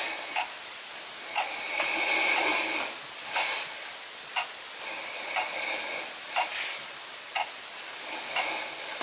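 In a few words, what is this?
clicks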